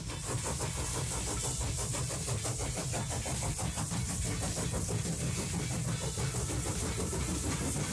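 Battery-powered Trackmaster Turbo Speed Thomas toy engine running around plastic track: a steady motor whir with a rapid, even rattle of the wheels and gears on the track.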